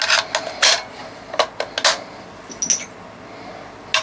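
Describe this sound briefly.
Inert .303 rounds being pressed into the top of a Bren gun's curved box magazine.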